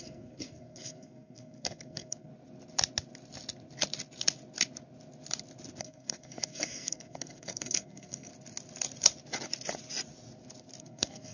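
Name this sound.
tweezers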